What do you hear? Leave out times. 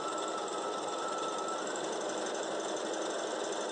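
Brother FS101 computerized sewing machine running steadily at speed, its needle stitching rapidly as it sews a decorative stitch pattern.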